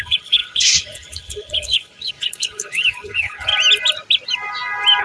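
Birds chirping outdoors: a string of short, faint chirps, then a longer held call with several tones near the end.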